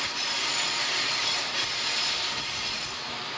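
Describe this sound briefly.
CSX diesel locomotives and coal hopper cars rolling around a curve, steel wheel flanges squealing against the rail with shifting high tones over the steady running of the locomotive engines.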